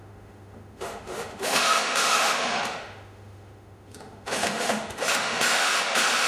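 Cordless drill-driver driving screws into the bottom hinge of an aluminium window sash: two runs of about two seconds each, each starting with a few short blips of the trigger.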